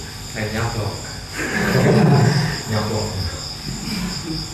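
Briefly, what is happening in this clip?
Crickets chirping as a steady high-pitched trill in the background.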